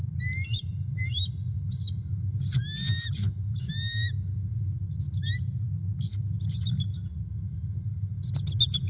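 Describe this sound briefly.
Bald eagles calling at the nest: a run of high, chittering chirps.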